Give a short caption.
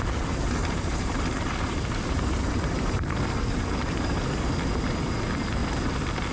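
Full-suspension mountain bike rolling downhill over a gravel trail.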